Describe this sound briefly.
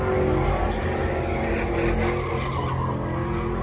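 Pickup truck engines held at high revs while their rear tyres spin and squeal in burnout donuts.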